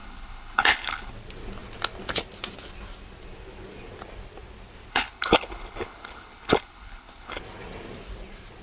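Hand-held plier hole punch snapping through the paper edge, one hole at a time: a sharp click every few seconds, with softer clicks and paper handling between.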